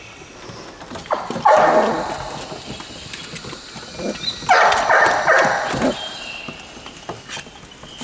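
Golden Retriever puppies about 4½ weeks old barking in high yips: one about one and a half seconds in and a quick run of three or four around the middle, each falling away, with light ticks between them.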